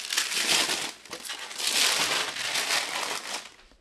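Baked cookies being scraped off a parchment-lined baking sheet into a trash can: a dense run of paper crinkling, scraping and crunching that dies away near the end.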